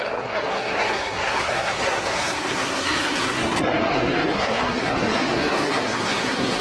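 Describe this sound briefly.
Fighter jet flying past.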